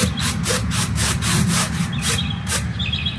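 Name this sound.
rubbing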